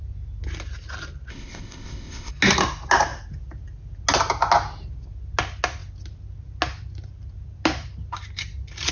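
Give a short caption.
Hollow plastic surprise eggs being handled and pulled apart: irregular clicks, knocks and rubbing of plastic shells, with several longer stretches of rustling.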